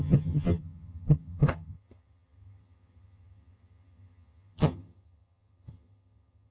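Wind buffeting the microphone, with two knocks, cuts off about two seconds in. After a near-silent stretch comes one sharp thunk of a compound-bow arrow being shot into a rabbit, followed by a faint click about a second later.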